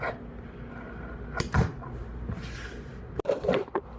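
Fingerboard clacking on a tabletop as its tail is popped and it lands: a small knock at the start, one sharp clack a little under two seconds in, and a quick cluster of smaller knocks near the end.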